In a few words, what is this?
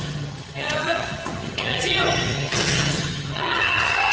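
volleyball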